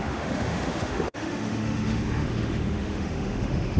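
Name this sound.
wind noise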